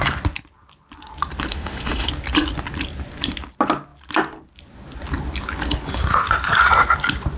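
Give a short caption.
Close-miked eating: wet slurping of spicy broth from a wooden spoon and moist chewing of soft braised fish and rice, with small clicks, broken by a few short pauses.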